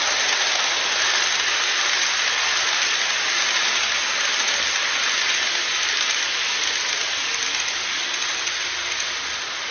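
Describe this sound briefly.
N-gauge model trains, an E351-series and an E233-series, running on the track: a steady high hiss of wheels and motors.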